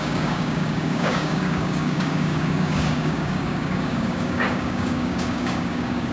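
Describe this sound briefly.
A steady low motor hum with scattered light clicks and knocks.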